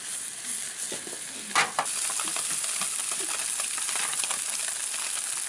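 Brain and mushrooms frying in oil in a nonstick pan: a steady sizzle with small crackles, and one sharp knock about one and a half seconds in.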